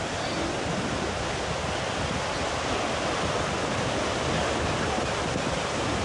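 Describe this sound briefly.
Ocean surf breaking on a sandy beach: a continuous, even rushing wash of waves. A few brief pitched calls sound faintly over it.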